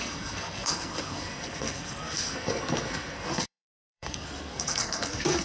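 Rustling and handling noises of bedding and a plastic bag, with a few sharp clicks, cut by a brief gap of silence a little past halfway.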